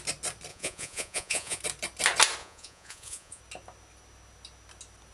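Knife blade scraping the skin off a carrot in quick, even strokes, about six a second, for the first two and a half seconds, the last stroke the longest and loudest; then only a few faint clicks.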